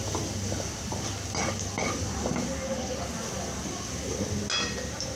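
Chopped aromatics sizzling in a little oil in a wok while a metal ladle stirs and scrapes them, knocking against the wok twice about a third of the way in and once more, loudest and with a brief metallic ring, near the end.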